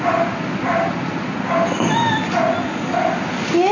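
Yorkshire terrier whining while begging for attention: a string of short, high whines, then a louder whine that rises in pitch near the end.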